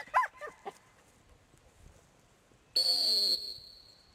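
Boykin spaniel giving a few quick high barks as it is sent out. About three seconds in comes one sharp blast on a dog-training whistle, the loudest sound here, which is the signal for the running dog to stop and sit.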